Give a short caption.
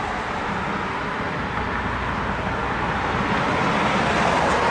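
Road traffic passing by.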